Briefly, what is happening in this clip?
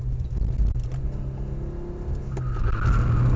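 Rally car engine heard from inside the stripped, caged cabin, running hard under load.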